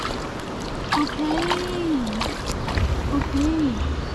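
River water moving and lapping steadily, with a few sharp ticks and two short rising-and-falling hums from a person's voice.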